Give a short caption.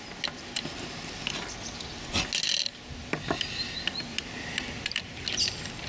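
Small clicks, taps and light scrapes of a screwdriver and cable being worked into a screw terminal block on a circuit board.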